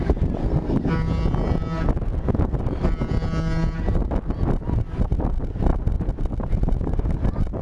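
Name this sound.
boat horn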